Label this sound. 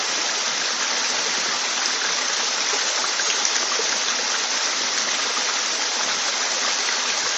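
running water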